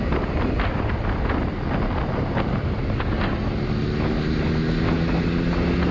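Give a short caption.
Wind buffeting the microphone over a Yamaha R15 V3's single-cylinder engine running on the move.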